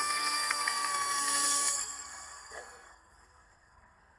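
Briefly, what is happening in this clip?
Electric motor and propeller of a small model plane whining loudly at full power close by, the pitch rising slightly.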